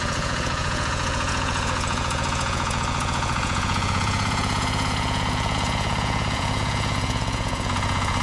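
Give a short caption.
A walk-behind power tiller's diesel engine running steadily.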